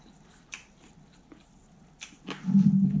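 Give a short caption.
Eating sounds: chewing a lettuce wrap of thin-sliced pork belly.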